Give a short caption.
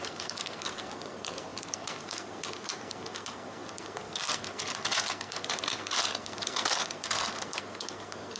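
Plastic layers of a V-Cube 5x5x5 puzzle cube clicking and clacking as they are turned by hand, in irregular runs of quick turns with short pauses between.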